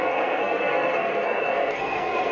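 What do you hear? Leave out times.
Two Lionel O-gauge Union Pacific DD35A model diesel locomotives running together on three-rail track: the onboard sound system's diesel engine drone mixed with motor whine and wheels on the rails.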